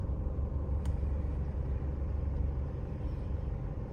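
A car engine idling, a steady low rumble heard from inside the cabin, with a faint click about a second in.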